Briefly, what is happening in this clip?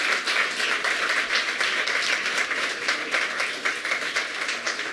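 Audience applauding.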